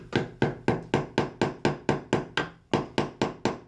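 Small metal-headed hammer tapping the wooden handle of a V-chisel in quick, even strikes, about four a second, as the chisel cuts a curved letter into a hardwood breadboard.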